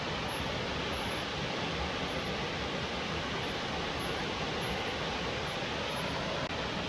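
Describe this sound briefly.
Waterfall rushing steadily, water pouring down a rock face and over boulders into a pool: an even, unbroken roar.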